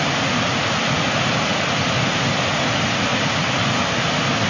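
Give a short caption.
Small waterfall, a drop of only a couple of feet on a woodland beck, rushing steadily with the beck in strong flow after rain.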